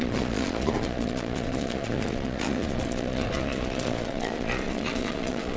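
A retriever's claws clicking and tapping on a hard polished floor as it walks and trots, over a steady electrical hum.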